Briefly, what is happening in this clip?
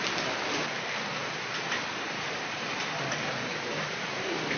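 Heavy rain falling steadily, an even hiss with scattered drops ticking now and then.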